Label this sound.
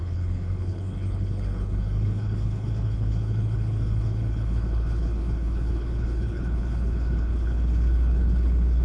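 truck engine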